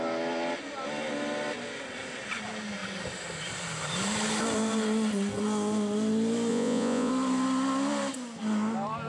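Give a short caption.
Ford Escort Mk2 historic rally car driven hard: the engine revs rise and fall repeatedly as it brakes, shifts and accelerates through corners over several passes.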